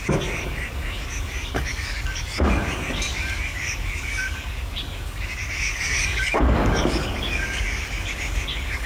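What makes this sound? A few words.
birds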